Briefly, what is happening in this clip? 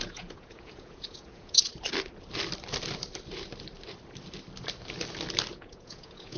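Mouth chewing a thick, ridged potato chip: a run of crisp crunches.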